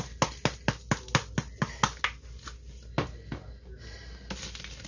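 Metal kitchen tongs clicking against a metal tray while picking up fries: a run of sharp clicks, about four a second, for some two seconds, then two more clicks and quieter handling.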